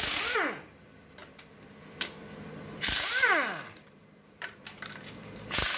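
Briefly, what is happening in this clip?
Hand-held electric driver with a socket undoing the oil pump bolts of an automatic transmission. It runs in three short bursts, and its motor winds down with a falling whine after each one, with small clicks of the socket on the bolts in between.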